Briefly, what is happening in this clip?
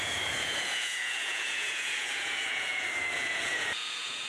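F-35A Lightning II fighter jet engine, a Pratt & Whitney F135 turbofan, running at high power as the jet takes off and passes.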